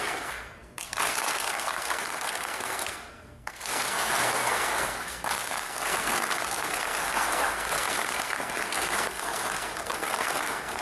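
Audience applause that starts and stops on the performer's cue. It breaks off briefly about half a second in and again about three seconds in, then runs on for several seconds and dies down near the end.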